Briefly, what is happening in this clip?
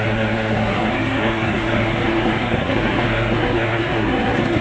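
Goggomobil's small air-cooled two-stroke twin engine running steadily while the car drives, its pitch climbing slowly as it gathers speed.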